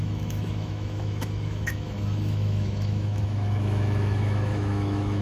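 A steady low mechanical hum, growing slightly fuller about two seconds in, with a few faint clicks early on.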